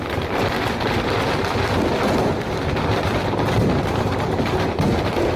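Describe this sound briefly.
Firecrackers packed inside a burning Ravana effigy going off in a dense, unbroken crackle.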